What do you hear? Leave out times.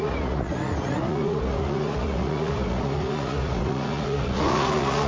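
A high-powered car engine revving hard during a burnout, its pitch rising and falling rapidly, with tyre squeal.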